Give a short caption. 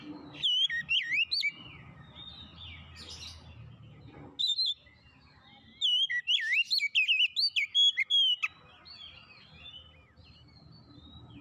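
Oriental magpie-robin singing loud bursts of rich, varied whistled phrases.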